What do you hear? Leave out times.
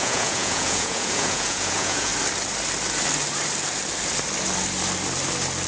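Torrential monsoon rain pouring down onto a paved lane, a dense, steady hiss.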